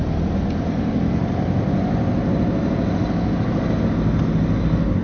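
Car driving along a street, with a steady engine hum and road noise heard from inside the cabin.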